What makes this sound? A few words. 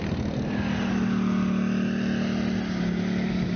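vehicle engine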